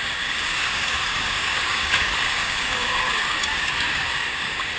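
River rapids rushing steadily around a kayak's bow, an even hiss of fast-moving whitewater, with one sharp tick about two seconds in.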